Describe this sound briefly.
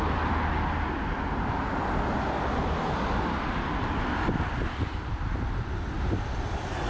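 Road traffic noise heard while riding along a road, with wind rumbling on the microphone; the hiss swells and fades several times as vehicles pass.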